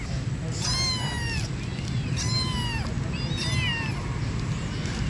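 Young kittens meowing: four high, thin calls, each falling in pitch, about one every second and a half.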